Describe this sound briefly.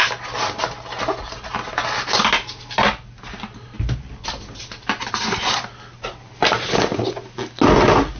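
Cardboard trading-card box being opened and handled by hand: scattered rustles, scrapes and light taps.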